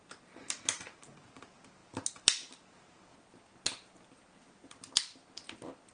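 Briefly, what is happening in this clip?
Flat-blade screwdriver prying at the seams of a plastic laptop battery case, giving an irregular series of sharp plastic cracks, clicks and scrapes as the casing's clips and glued joints are forced.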